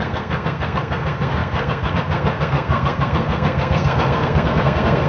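Replica 1860s-design steam locomotive working through a tunnel toward the listener: a rapid, even beat of exhaust chuffs over a low rumble, slowly growing louder as it approaches.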